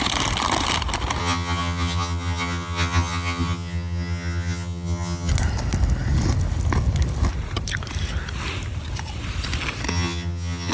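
Someone chewing Doritos tortilla chips close to the microphone: irregular crunches over a low rumble.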